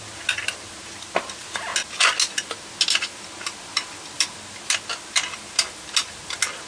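Small metal clicks and taps as a tripod head is screwed onto a camera slider's carriage, with a long metal tool turning the screw beneath. The clicks come irregularly, a couple a second, and the loudest is about two seconds in.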